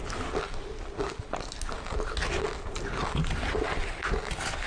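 Close-miked chewing of a mouthful of matcha-powdered freezer-frost ice: irregular crisp crunches two or three times a second, with one sharper crunch about four seconds in.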